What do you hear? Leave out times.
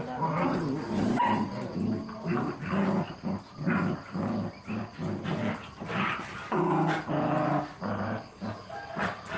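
Small long-haired dogs play-fighting, growling and barking in short bursts.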